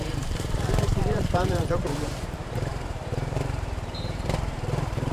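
Trials motorcycle engine running as the bike climbs a section, with faint voices in the background.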